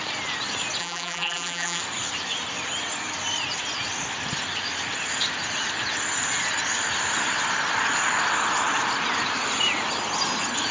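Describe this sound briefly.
A large flock of birds perched in a tree, calling all at once: a dense, unbroken chatter of many overlapping short chirps and squeaks.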